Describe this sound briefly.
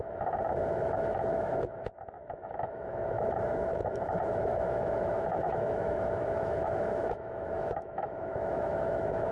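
A boat engine's steady drone heard through the water: a constant whine over a hiss, with scattered faint clicks.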